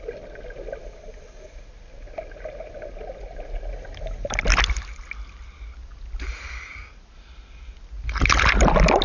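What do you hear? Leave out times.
Underwater sound of scuba divers breathing through their regulators in a pool.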